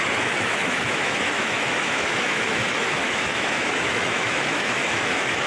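Brown floodwater from a rain-swollen mountain stream rushing down a village road in a steady, loud, unbroken torrent.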